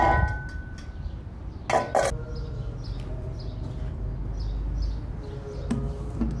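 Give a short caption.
Metal cooking pots and lids being handled: a series of separate clinks and knocks.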